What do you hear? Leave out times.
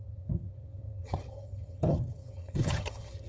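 Several separate sharp knocks and clicks from a plastic tumbler and its straw being handled close to the microphone, over a faint steady hum.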